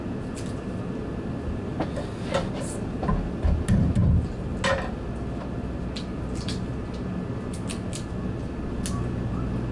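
A kitchen knife knocked and set down on a wooden cutting board: a few sharp clicks, then two heavy thumps about three and a half seconds in. After that come scattered faint ticks as garlic skins are peeled by hand.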